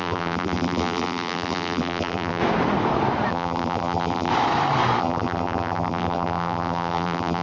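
Several Audi cars driving slowly past one after another over cobblestones, their engines running at low revs with tyre noise on the cobbles.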